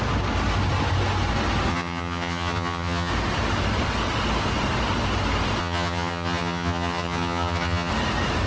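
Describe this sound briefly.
Honolulu Skyline metro train running steadily between stations, heard from inside the lead car: a steady low running noise of wheels on rail with a faint whine over it.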